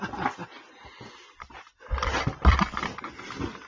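A person breathing hard, near to panting, while scrambling through a tight rock crawlway, with scuffs and knocks of body and gear against the rock.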